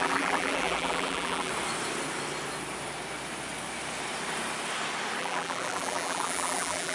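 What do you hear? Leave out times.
Steady roadside traffic noise as heavy vehicles pass.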